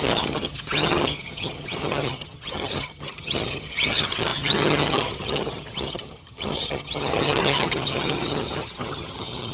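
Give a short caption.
ZD Racing DBX-10 brushless RC buggy driving.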